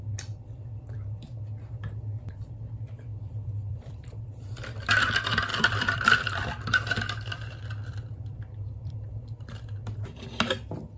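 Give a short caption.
Eating crispy croffles with ice cream: a knife and fork crunch through the crisp waffle crust.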